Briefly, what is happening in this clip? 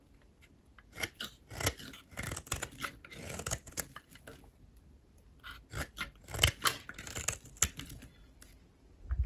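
A knife cutting through bars of dry soap.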